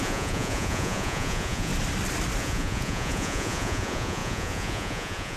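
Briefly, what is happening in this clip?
Small waves washing onto a sandy beach, a steady rush of surf, with wind buffeting the microphone.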